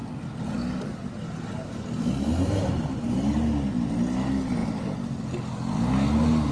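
Motorboat engine running as the boat moves through floodwater, its pitch rising and falling repeatedly over a steady low rumble.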